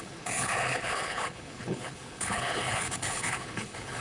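A pencil drawing on paper: several short stretches of faint scratching strokes as a moustache is sketched.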